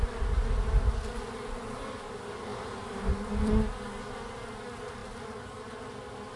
Langel, Köln, Deutschland - Bienen im März / Bees in march
20 ° C, in den Sonnenstundenfliegen fliegen die Bienen jetzt in großen Mengen aus. Sie finden sehr viel Pollen. Die erste große Menge Nektar werden die Bienen mit der Salweidenblüte finden.
Der Recorder lag direkt unter dem Einflugloch. Manche Bienen bleiben kurz im Windfell hängen.
20 ° C (68 F).
In the sun hours, the bees now fly in large quantities. They will find a lot of pollen. The first large quantity of nectar the bees will find in the flower of the goat willow.
The recorder was placed directly below the entrance hole. Some bees remain short hanging in the wind coat.